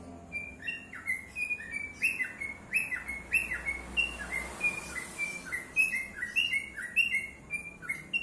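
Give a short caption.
Caged cockatiel singing.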